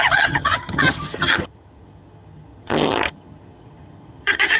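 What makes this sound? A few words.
fart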